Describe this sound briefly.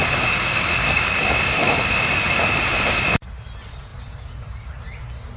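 Portable butane camping stove burner hissing steadily under a stainless gooseneck kettle as the water heats.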